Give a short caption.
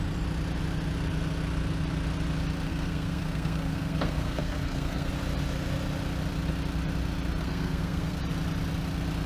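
Heavy diesel engines of an excavator and dump truck running steadily in a low drone.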